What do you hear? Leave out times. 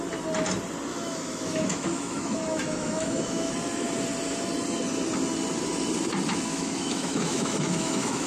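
JCB 3DX backhoe loader's diesel engine running under load while the backhoe and loader work, with a steady whine that wavers and shifts in pitch as the load changes. Occasional sharp knocks.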